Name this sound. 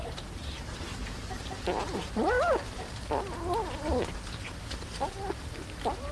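animal call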